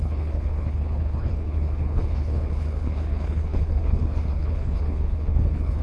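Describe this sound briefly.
Boat engine running steadily as a low, even hum, with wind buffeting the microphone and water rushing past the hull.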